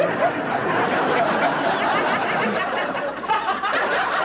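Studio audience laughing steadily through a wordless sight gag.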